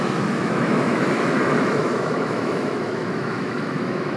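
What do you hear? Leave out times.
Airbus A321 airliner's twin jet engines at takeoff thrust, a broad rushing noise that fades steadily as the aircraft climbs away.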